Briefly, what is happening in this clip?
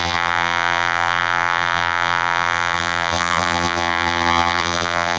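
Volvo BM tractor's diesel engine working hard under load as it pulls a tractor-pulling sled, pouring black smoke.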